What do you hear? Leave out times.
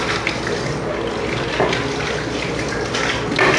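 Dishes being washed by hand at a kitchen sink.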